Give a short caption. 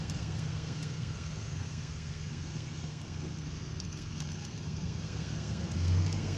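Minibus engine and road noise heard from inside the cabin while driving.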